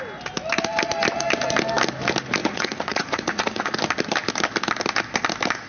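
Audience applause, many hands clapping densely and irregularly, with a voice calling out over the clapping in the first two seconds.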